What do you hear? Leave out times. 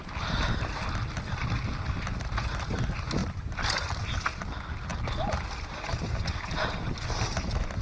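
Mountain bike ridden fast down a dirt forest trail: steady wind buffeting on the camera microphone and tyre rumble, with frequent knocks and rattles as the bike goes over roots and bumps.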